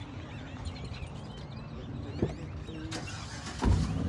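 Car engine running with a steady low rumble, with a short click about halfway through and a heavy thump near the end.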